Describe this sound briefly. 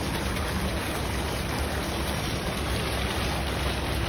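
Foaming fountain jets in a pool splashing steadily: a continuous, even rush of falling water, with a low rumble underneath.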